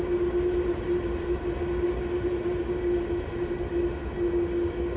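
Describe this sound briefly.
Freight cars of a passing freight train, covered hoppers and gondolas, rolling by with a continuous rumble of wheels on rail.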